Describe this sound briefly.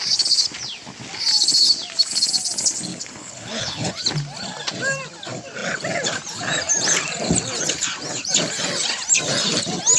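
Rhesus macaque troop feeding.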